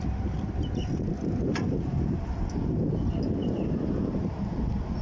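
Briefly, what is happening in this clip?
Bicycle being ridden over a paving-block path: a steady low rumble of tyres and wind on the microphone.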